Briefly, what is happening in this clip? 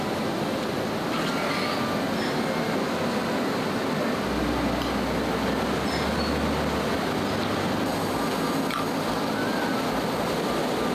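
Steady machinery noise of a garment factory's pressing room, from steam presses and finishing machines running.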